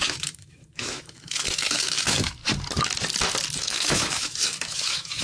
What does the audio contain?
Sound effects > Natural elements and explosions
cracked wood recorded at phone